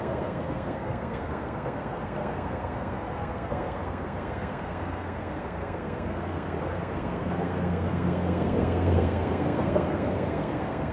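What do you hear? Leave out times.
Steady noise of traffic on a bridge, with wind on the microphone.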